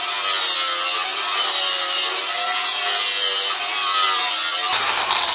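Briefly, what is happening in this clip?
Electric angle grinder with an abrasive disc grinding a knife blade, its motor whine wavering in pitch as the disc is pressed into the metal.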